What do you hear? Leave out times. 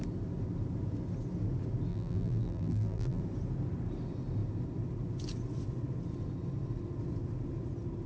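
A car being driven, heard from inside the cabin: a steady engine and road rumble.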